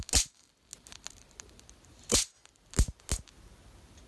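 Small charges of dry silver nitrotetrazolate detonating on aluminium foil. There are five sharp cracks: two in quick succession at the start, one about two seconds later, and two more close together near three seconds in, with faint ticks between them.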